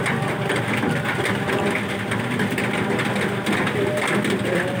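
Kaffir lime leaves being torn by hand: a quick, irregular series of crisp snaps and crackles.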